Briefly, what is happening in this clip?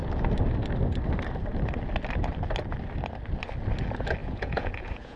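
Mountain bike riding over a gravel track: wind buffets the microphone and the tyres rumble over the stones, with many sharp rattling clicks from the bike.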